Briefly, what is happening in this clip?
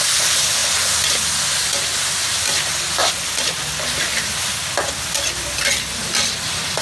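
Beef sizzling in a metal wok while being stir-fried with a metal spatula: a steady hiss of frying.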